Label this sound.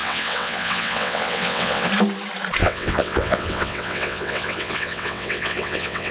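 pouring water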